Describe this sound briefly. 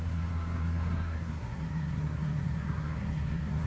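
Generator engine of a portable police light tower running with a steady low hum.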